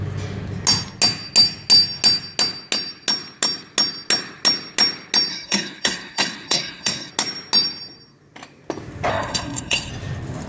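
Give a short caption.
Steel chisel chipping a plaster mold off an aluminium casting.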